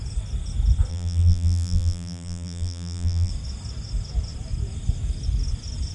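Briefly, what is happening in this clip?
Steady, fast, high-pitched chirring of night insects.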